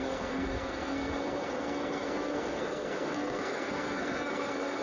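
Miniature ride-on railway train running along its narrow-gauge track: a steady mechanical rumble of wheels on rail with a hum that wavers on and off.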